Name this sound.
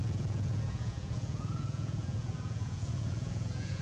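traffic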